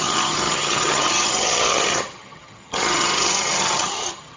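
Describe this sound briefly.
Power drill driving screws into the greenhouse's wooden frame.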